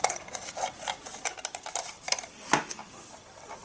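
A small plastic wired computer mouse and its cable being handled: irregular light clicks and knocks, with two louder knocks, one past the middle and one near the end.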